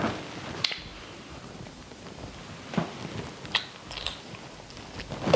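Kissing on the lips: soft, wet lip smacks and sucking clicks, scattered irregularly, with a louder burst of smacks near the end.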